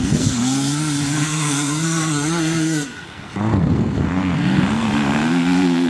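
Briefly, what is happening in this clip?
Enduro dirt bike engines revving hard, the pitch climbing and dropping as riders accelerate and shift through the gears. The sound breaks off abruptly a few times where shots change.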